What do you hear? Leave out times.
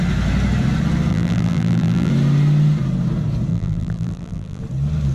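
Motor vehicle engine running loud and steady.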